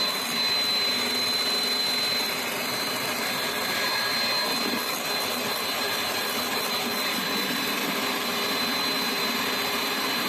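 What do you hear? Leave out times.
Electric hand mixer switched on and running steadily, its twin wire beaters whisking raw eggs and sugar in a glass bowl.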